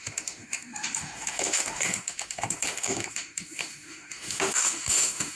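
Irregular light clicks and knocks of a plug being worked back into a small generator engine by hand, with one sharper knock about four and a half seconds in.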